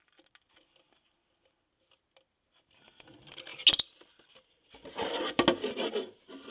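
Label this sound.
scratching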